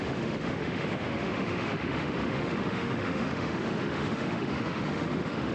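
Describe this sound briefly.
Steady road and tyre noise with wind rush from a car cruising at highway speed, an even rumble that holds level throughout.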